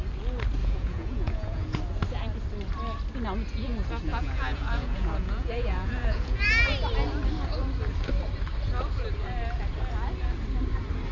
stereofeldaufnahmen im mai 08 - morgens
project: klang raum garten/ sound in public spaces - in & outdoor nearfield recordings